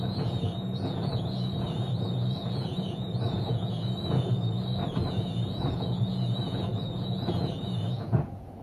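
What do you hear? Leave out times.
LG DirectDrive front-loading washing machine running mid-cycle.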